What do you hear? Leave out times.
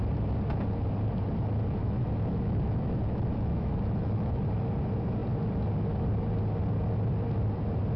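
Airliner jet engines at takeoff power, heard from inside the passenger cabin.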